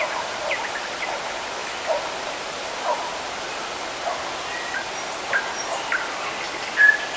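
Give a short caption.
Small songbirds singing in a garden: scattered short chirps and calls.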